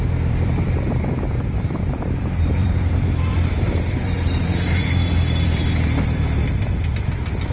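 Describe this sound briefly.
Road traffic heard while riding along on a two-wheeler: a steady low engine hum that drifts a little in pitch, with continuous wind and tyre noise.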